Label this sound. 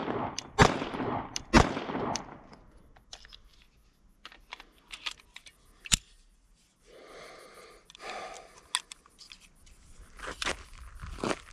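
pistol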